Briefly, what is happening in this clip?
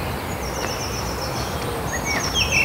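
Small songbirds singing.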